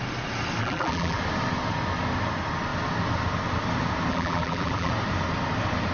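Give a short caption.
Steady mechanical hum with an even noise over it, and a few sharp clicks.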